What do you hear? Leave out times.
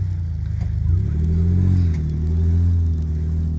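Pickup truck engine revving as the truck works through deep snow: running steadily.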